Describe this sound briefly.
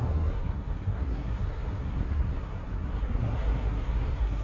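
Steady low rumble of wind and road noise from a car driving, with wind buffeting the microphone.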